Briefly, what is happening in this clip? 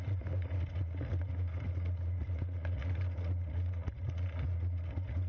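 Loud, steady low rumble of a bicycle rolling over concrete, with wind, picked up as vibration through a seat-post-mounted GoPro Hero 2.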